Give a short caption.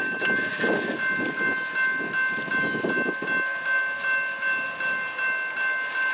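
Railroad grade-crossing warning bell ringing with rapid, evenly repeated strokes while the crossing gate arm lowers.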